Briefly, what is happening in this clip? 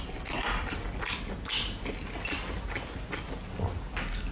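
Close-up eating sounds of noodles being slurped and chewed in short separate bursts, with a metal fork clinking against a ceramic bowl.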